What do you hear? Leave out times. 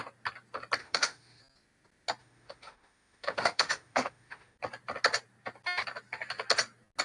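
Typing on a computer keyboard, heard over a video-call microphone: bursts of rapid keystrokes separated by short pauses, over a faint steady low hum.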